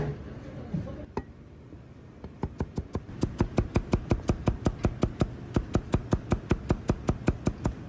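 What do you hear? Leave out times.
Chinese cleaver chopping on a plastic cutting board.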